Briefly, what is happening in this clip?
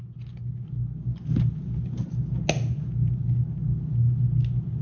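Scattered plastic clicks and taps as a drone remote controller is handled and its battery cover is fitted back over the AA batteries.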